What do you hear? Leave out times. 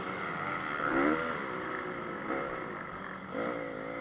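Single-cylinder four-stroke engine of a 2014 Honda CRF 250 motocross bike, heard on board, revving up and falling back again and again as the throttle is opened and closed.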